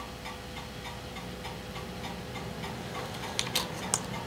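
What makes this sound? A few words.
filmstrip projector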